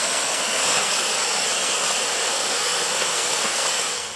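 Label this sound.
river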